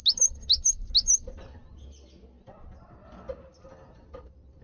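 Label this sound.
tit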